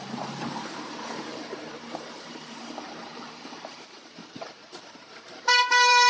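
A vehicle horn sounds one steady toot of under a second near the end, over the noise of passing traffic.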